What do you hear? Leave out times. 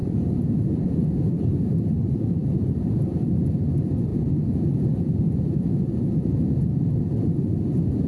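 Cabin noise inside a jet airliner in flight: the engines and the airflow over the fuselage make a steady low drone that doesn't change.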